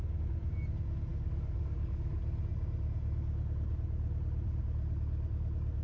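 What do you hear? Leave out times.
Van's RV-8's piston engine and propeller running at taxi power, heard from inside the open-framed cockpit.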